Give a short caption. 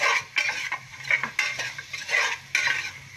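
Metal ladle scraping and knocking against the inside of a pressure cooker in rapid, repeated strokes as goat bone pieces are stirred through tomato and masala, over a steady sizzle of frying on high flame.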